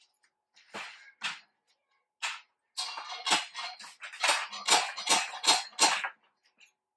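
Steel shelving parts knocking and clattering: a few separate knocks, then a run of about five sharp metallic taps near the end, two or three a second. These are a shelf pin being knocked into a slotted steel upright with a flathead screwdriver.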